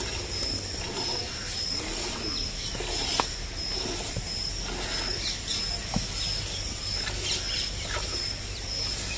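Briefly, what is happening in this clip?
A cow being milked by hand into a steel pail: short irregular spurts of milk hitting the pail, over a steady, rapidly pulsing high trill.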